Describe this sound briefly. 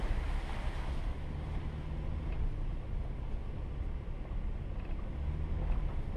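A Jeep creeping along a rough dirt trail.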